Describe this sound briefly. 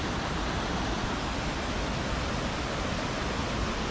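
Mountain stream rushing over boulders.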